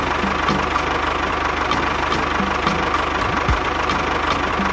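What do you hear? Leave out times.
Clicks and knocks.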